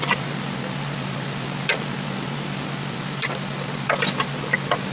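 Computer mouse clicking: a handful of short, sharp clicks at uneven intervals, with a quick cluster about four seconds in, over a faint steady electrical hum.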